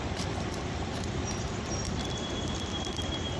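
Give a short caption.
Wood campfire crackling quietly: scattered sharp pops over a faint hiss.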